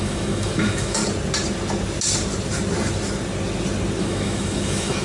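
A few light clicks and taps of a spatula against a steel mixing bowl as sauce is scraped out into a glass baking dish, the sharpest tap a little over two seconds in, over a low steady hum.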